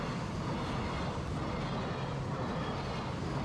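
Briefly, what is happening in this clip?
A level-crossing warning bell rings with a steady repeating tone.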